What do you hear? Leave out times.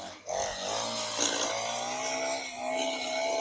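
Gas-powered walk-behind sidewalk edger's small engine running under cutting load.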